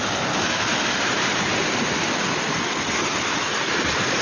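Small waves washing in and swirling over shoreline rocks: a steady rush of surf.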